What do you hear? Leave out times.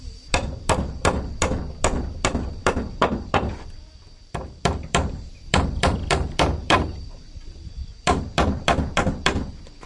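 Hammer driving nails into wooden railing posts.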